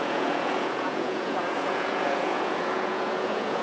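Steady traffic noise from a busy multi-lane city road: passing vehicles blend into an even hum, with a faint engine drone underneath.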